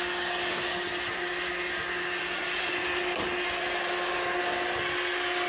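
iRobot Roomba 650 robot vacuum running: a steady whir from its vacuum and brush motors, with one sharp knock a little over three seconds in as its bumper hits an object.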